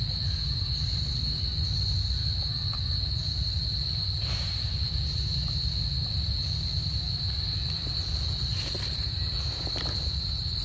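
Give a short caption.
Insect chorus in the forest: a continuous high-pitched trill.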